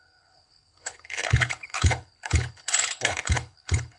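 Mitsubishi TL33 33cc two-stroke brush cutter being pull-started: the recoil starter is yanked and the engine turns over in a run of uneven thumps, about two a second, beginning about a second in.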